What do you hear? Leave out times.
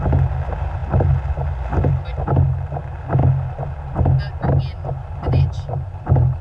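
A car driving through floodwater in heavy rain, heard from inside the cabin.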